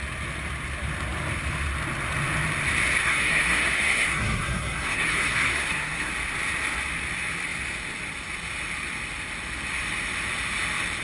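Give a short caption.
Wind rushing over a helmet camera's microphone during a descent under an open parachute canopy.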